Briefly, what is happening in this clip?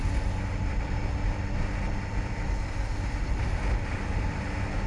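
Kawasaki ZX-10R's inline-four engine running on the move, under heavy wind rush over the microphone.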